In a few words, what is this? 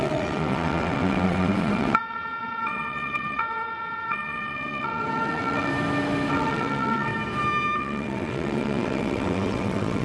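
fire truck siren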